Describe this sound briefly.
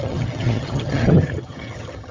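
Mountain bike being ridden over rough cross-country trail: wind rumbling on the microphone, with many sharp knocks and rattles from the bike over the ground.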